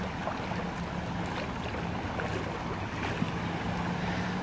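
Shallow flash-flood water rushing steadily across a paved street, a continuous wash, with wind noise on the microphone.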